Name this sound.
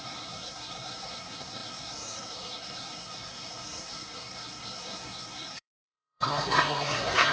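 insect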